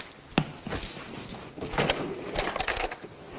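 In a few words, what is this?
squeeze bottle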